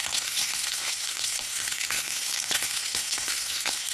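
Steady crackling hiss with many irregular sharp pops, like food sizzling in hot oil.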